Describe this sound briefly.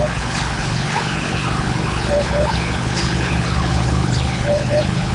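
Birds calling in the background.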